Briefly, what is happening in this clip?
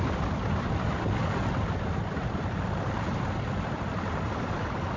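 Wind rushing through an open car window and buffeting the microphone, over the low rumble of the car driving along.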